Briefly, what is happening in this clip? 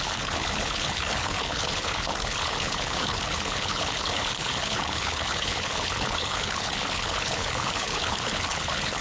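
Bathtub faucet running steadily, water gushing into the tub in an unbroken, hissy splash.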